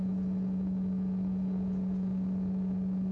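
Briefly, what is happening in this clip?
Steady drone inside the cabin of a Bombardier CRJ-200 regional jet standing at the gate, a single unchanging hum.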